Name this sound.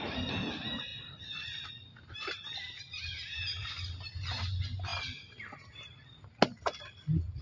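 animal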